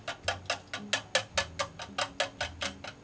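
Raw eggs being beaten with wooden chopsticks in a plastic measuring jug: quick, even clicks of the chopsticks striking the jug, about six or seven a second.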